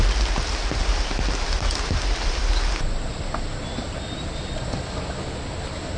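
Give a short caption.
Hands picking leafy greens in a vegetable bed.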